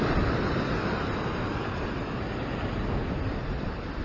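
Ocean surf breaking and washing over a rock ledge: a steady rush of whitewater, loudest in the first second, with wind buffeting the microphone.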